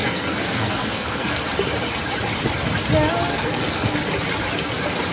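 Steady hiss of running water trickling into the canal, even and unbroken, with a faint voice briefly about three seconds in.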